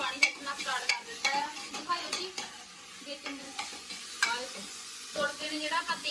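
Steel ladle stirring and scraping frying food in an aluminium pressure cooker: repeated scraping strokes that slide up and down in pitch, with sharp knocks of the ladle against the pot now and then, over the sizzle of the food frying.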